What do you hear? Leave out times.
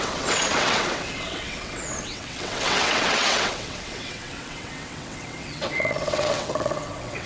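Forest ambience: scattered short, high bird chirps and whistles, with several brief rushes of noise.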